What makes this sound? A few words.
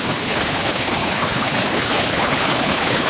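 waterfall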